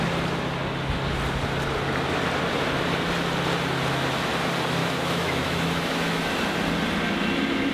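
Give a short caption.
Sterndrive sports cruiser's MerCruiser 5.0 MPI V8 running at speed, with the rush of water and spray off the hull.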